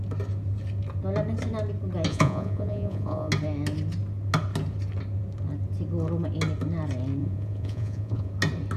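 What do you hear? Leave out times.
Metal potato masher knocking and scraping against a stainless steel pot while mashing boiled potatoes, in irregular strokes.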